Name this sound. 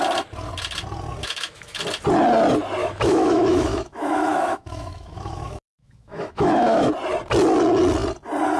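lion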